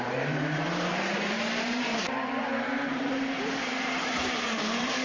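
Peugeot 208 rally car engine at full throttle, heard approaching unseen. The revs climb, break sharply about halfway through, then hold high with a short dip near the end.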